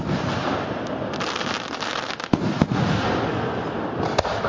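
Fireworks display: aerial shells bursting with sharp bangs, four of them, over a continuous dense crackle that is heaviest in the middle.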